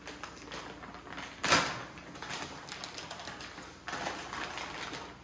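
Plastic bag rustling and crinkling as rubber weather stripping is pulled out of it, with a louder crackle of plastic about two seconds in.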